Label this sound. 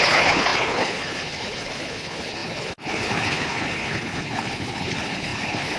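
ocean waves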